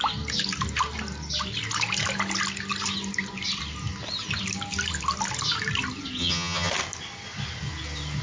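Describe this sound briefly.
Water splashing and sloshing as raw pork is rubbed and squeezed by hand in a stainless steel bowl of water.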